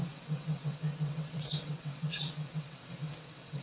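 A few soft computer mouse clicks in near silence: two quick pairs of clicks in the middle and a single faint click near the end.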